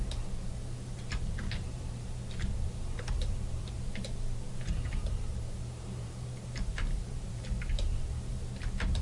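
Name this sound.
computer clicks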